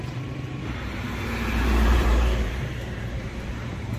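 A road vehicle passing close by on the street, its engine and tyre noise swelling to a peak about two seconds in and then fading.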